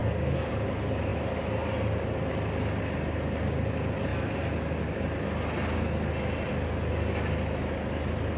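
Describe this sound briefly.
Boatyard forklift's engine running steadily, a low rumble with a steady hum above it.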